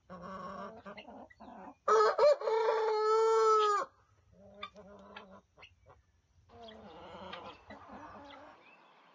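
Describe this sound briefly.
Roosters crowing.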